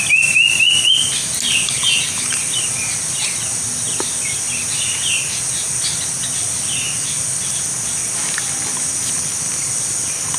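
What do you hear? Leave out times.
Uncuing, a Cacomantis cuckoo, calling.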